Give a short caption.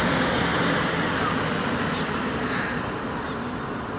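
Traffic noise from a passing road vehicle.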